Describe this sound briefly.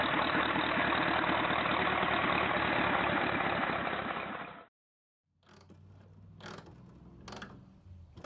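Indian Four's air-cooled inline four-cylinder engine running steadily, sounding dull.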